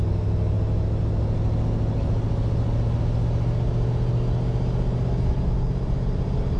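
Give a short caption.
A 1948 Mercury's 239 cubic inch flathead V8 running under way with a steady low rumble.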